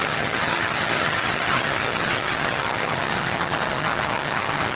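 Heavy downpour pelting a paved path, a steady hiss of rain splashing onto wet asphalt and standing water.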